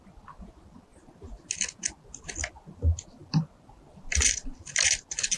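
Grey-headed woodpecker's claws and bill scratching and clicking on a wooden bird feeder and its pole as it clambers about: a run of short, dry scratches, the loudest about four and a half seconds in.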